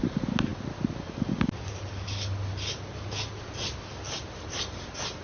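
Scissors cutting through heavy cotton canvas (painter's drop cloth), snipping steadily about twice a second from about two seconds in. A few handling clicks and rustles come before the cutting starts.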